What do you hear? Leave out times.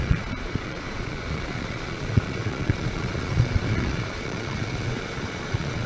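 Steady rush of a rocky gorge stream, with a few faint soft knocks.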